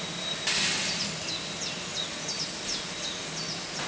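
Steam hissing steadily from a BR Standard Class 9F steam locomotive, starting suddenly just under a second in, with a small bird chirping repeatedly over it.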